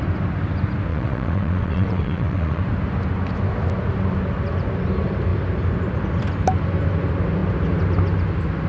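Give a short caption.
A steady low outdoor rumble that does not rise or fall.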